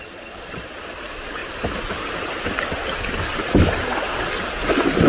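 Kayak paddle strokes dipping into and splashing through the river current, getting louder as the paddling picks up. A sharp hit about three and a half seconds in is the loudest sound.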